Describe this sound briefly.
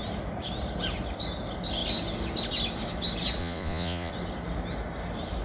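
Small birds giving many short, high chirps in quick succession, over a steady low background rumble.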